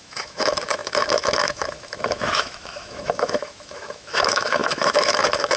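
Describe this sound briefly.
Irregular bursts of crackling, pattering and scraping heard through an underwater camera as it moves through the water and weeds, with short quiet gaps between bursts.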